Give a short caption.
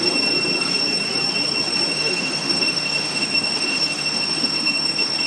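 A steady, high-pitched chorus of night insects droning without a break, over a low background hiss.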